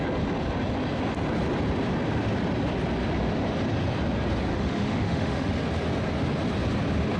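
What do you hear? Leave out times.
Long freight train passing close by: a steady rumble and clickety-clack of steel wheels on the rails as hopper and tank cars roll past.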